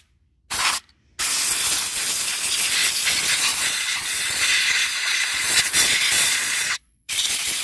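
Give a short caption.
Compressed-air blow gun hissing as it blasts dirt off a motorcycle engine and frame.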